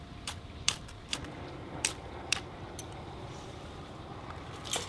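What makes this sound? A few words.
fire starter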